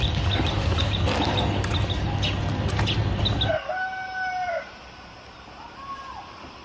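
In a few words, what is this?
rooster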